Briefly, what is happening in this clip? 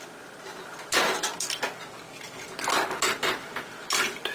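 Irregular sharp clicks and knocks of plastic and wire as a dishwasher control board and its wire connectors are handled.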